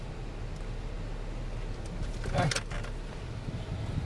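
Car engine running, a steady low hum heard from inside the cabin, with a brief voice sound a little past halfway.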